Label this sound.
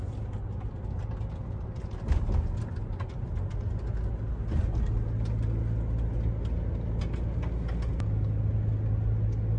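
car interior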